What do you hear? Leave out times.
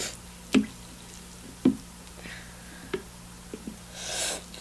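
A person eating instant noodles close to the microphone.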